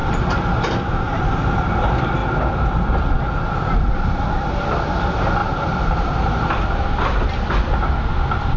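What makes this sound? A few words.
tram wheels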